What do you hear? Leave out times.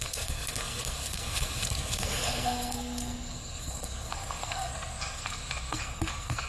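Crickets chirring steadily, with scattered sharp clicks.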